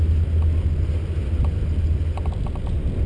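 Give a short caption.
Motor yacht's engine running at slow, low idle speed, a steady low drone.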